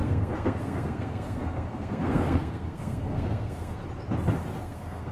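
Keihan 2600 series 0-subseries electric train running, a steady rumble with a few sharp clacks of the wheels over rail joints.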